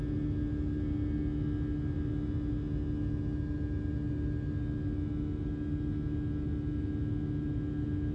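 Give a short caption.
Boeing 757-300 cabin noise in the climb just after takeoff: the turbofan engines running at climb power, heard through the fuselage as a steady loud rumble with a constant low hum tone.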